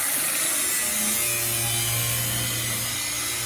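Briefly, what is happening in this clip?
Angle grinder with a cutting disc grinding away the edges of a cut-out in a bus's fiberglass side wall.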